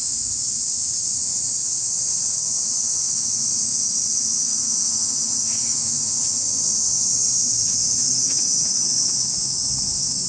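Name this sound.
cicadas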